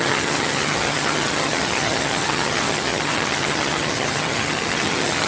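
A waterfall: white water rushing steadily over a broad rocky cascade, as a continuous even rush.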